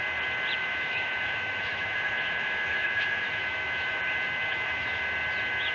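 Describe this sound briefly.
A steady hum with a constant high-pitched whine and a few faint, scattered ticks.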